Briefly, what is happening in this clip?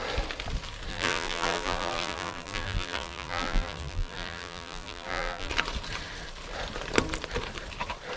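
Bicycle tyres crunching and crackling over loose gravel.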